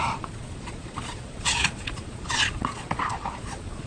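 Wire fox terrier biting and chewing a piece of apple: two loud crisp crunches a little under a second apart around the middle, with smaller wet chewing clicks around them. A short snuffling breath at the start.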